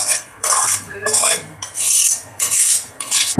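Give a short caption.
Perforated metal spatula scraping the inside of a metal kadai in a quick run of short, sharp strokes, emptying out the last of a cooked stir-fry.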